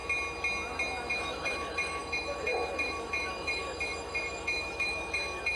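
Diesel locomotive's bell ringing steadily at about three strokes a second, over the low rumble of the engine.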